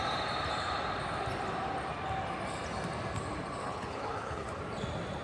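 Basketball dribbled on a hardwood gym court, the bounces mixed into the steady din of a large echoing sports hall.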